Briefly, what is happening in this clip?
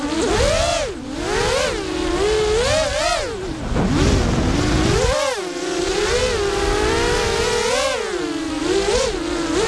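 Electric motors and propellers of a small FPV racing quadcopter whining in flight, heard from its onboard camera, the pitch rising and falling constantly with the throttle.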